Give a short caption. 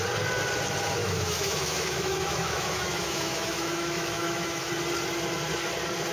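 Motorboat engine running.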